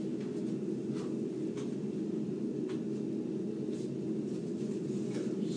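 A steady low hum of room noise, with a few faint light clicks scattered through it.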